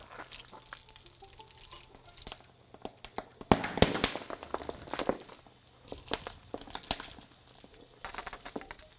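Molten sodium metal reacting with water sprayed from a garden hose: irregular sharp pops and crackles over a sizzling hiss, with the loudest burst of pops about three seconds in.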